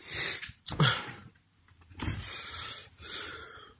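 A person breathing noisily close to the microphone: about four breathy puffs with short gaps between them.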